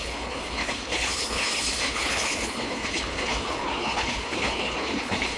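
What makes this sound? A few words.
freight train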